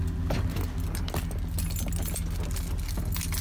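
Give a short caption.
Chevrolet pickup's engine idling with a steady low hum.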